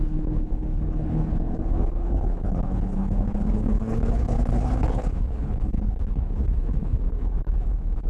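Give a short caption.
Supercharged BMW M3 engine heard from inside the cabin, climbing in pitch under acceleration and dropping off sharply when the throttle is lifted or a gear is changed.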